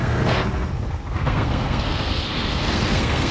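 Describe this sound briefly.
Heavy wind buffeting on the microphone of a road bike descending at speed: a loud, steady rumble with gusts that swell and fade several times.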